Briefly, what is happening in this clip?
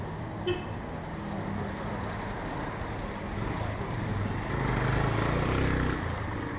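Busy street ambience: steady traffic noise.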